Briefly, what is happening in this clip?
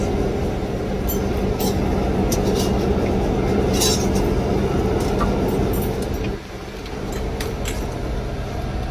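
Steady cabin noise of a moving bus: low engine hum and road rumble, with scattered light clinks of steel plates and spoons.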